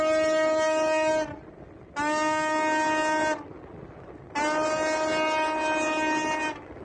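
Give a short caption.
Tugboat horn sounding six long blasts of one steady pitch.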